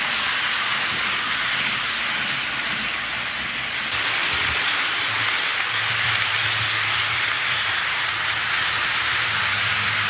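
HO scale model train cars rolling along the track, a steady hiss from the wheels on the rails. A low hum joins about five and a half seconds in.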